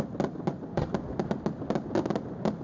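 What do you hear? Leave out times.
Aerial fireworks display.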